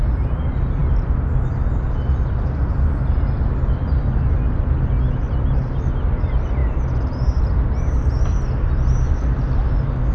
Maribor, Piramida - a city awakes
half way up on Piramida hill, in the vineyard above the city. at this time, not so many distinct sound sources are present, except the birds, so it was possible to catch a kind of fundamental tone of the city's activity, at high amplification levels.
(SD702, 2xNT1a)